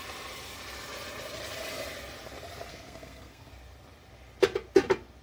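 Spiced chickpea cooking water being poured into a hot pressure cooker of oil-fried black chickpeas, a steady hissing pour for about three and a half seconds. Two sharp knocks follow near the end.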